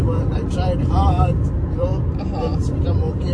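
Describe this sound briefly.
Steady low rumble of a car driving, heard from inside the cabin, with a man's voice talking over it at times.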